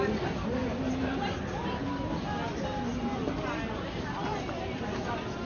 Real Food Market, Southbank, London, UK - Real Food Christmas Market
Walking around the food market.
Zoom H4n